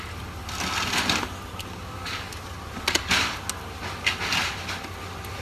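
A wooden hive frame with wax foundation being handled, giving a few brief rustling, scraping sounds over a steady low rumble.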